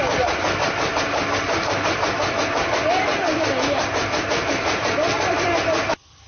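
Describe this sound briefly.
Powered chaff cutter chopping green fodder as it is fed in: a steady machine whir with a rapid stream of blade chops.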